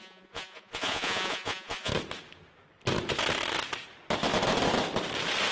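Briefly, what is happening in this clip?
Consumer firework barrage firing: a string of sharp reports at uneven intervals, each trailing off into crackling.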